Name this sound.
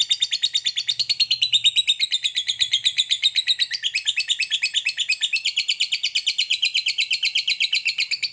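lovebird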